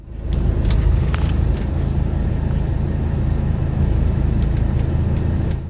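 Mercedes W126 300SD's five-cylinder turbodiesel engine idling steadily, a low even rumble with a few faint ticks on top.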